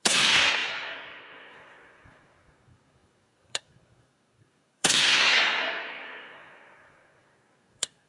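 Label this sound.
rifle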